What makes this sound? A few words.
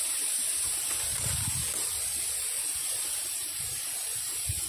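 rushing noise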